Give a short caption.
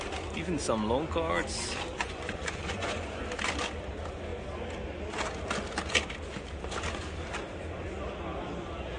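Blister-carded die-cast toy cars being rummaged through in a bin, the plastic packs clicking and clacking against each other at irregular moments, over a steady background of many people talking in a crowded hall.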